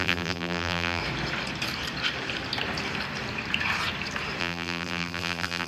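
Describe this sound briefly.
Wet mouth sounds of gummy candies being picked up with the lips, sucked and chewed: many small smacks and clicks.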